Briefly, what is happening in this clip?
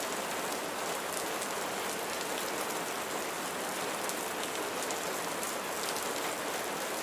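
Steady rain falling, an even hiss with many small drop ticks, unchanging throughout.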